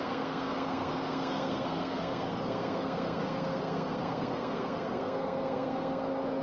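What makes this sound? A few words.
paving machinery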